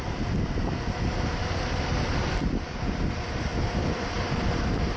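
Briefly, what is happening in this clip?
Honda PCX 125 scooter's single-cylinder engine running at a steady pace while riding, with an even hum, under heavy wind buffeting on the microphone.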